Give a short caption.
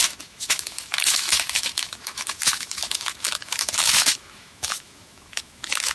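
Small clear plastic zip bags of diamond-painting resin drills crinkling as a handful of them is shuffled and fanned out, in irregular bursts with short pauses.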